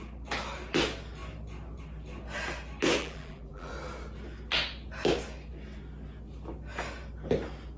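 Footsteps and landings on a hard floor during lunges with a front knee drive: about seven sharp slaps and thuds at uneven intervals, with breathing between.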